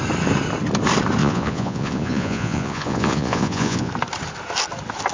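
Sail cloth rustling, with a few irregular soft knocks from the sail and its ropes moving in a light breeze.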